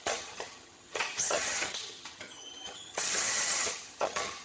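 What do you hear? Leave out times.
System Packaging model 1300 roll-stock tubing bagger cycling.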